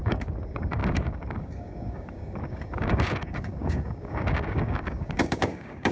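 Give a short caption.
.50 caliber machine gun firing short bursts.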